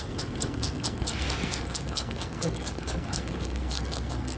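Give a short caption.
A Netherland Dwarf rabbit chewing a bok choy stalk.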